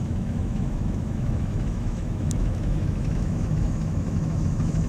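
A car driving along an asphalt road, heard from inside the cabin: a steady low rumble of engine and tyres.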